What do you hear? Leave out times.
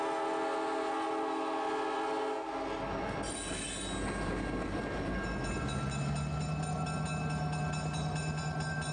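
Train sounds.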